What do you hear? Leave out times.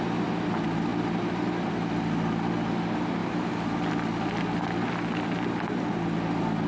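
JCB 3DX Super backhoe loader's diesel engine running steadily while the backhoe digs.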